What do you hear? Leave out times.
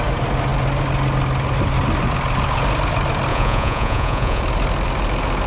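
1976 Muir-Hill 121 Series II tractor's 6.2-litre six-cylinder diesel engine running at low, steady revs as the tractor drives slowly across grass.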